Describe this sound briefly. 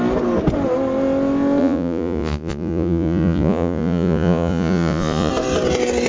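Nissan 370Z's V6 engine heard from inside the cabin through an aftermarket exhaust, running steadily while driving.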